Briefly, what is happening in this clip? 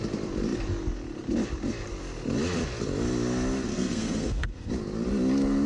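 Yamaha YZ250 two-stroke dirt bike engine ridden along a rough trail, its pitch rising and falling continuously as the throttle is opened and closed, with a couple of brief lulls when it is shut off.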